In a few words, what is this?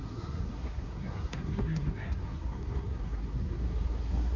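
car engine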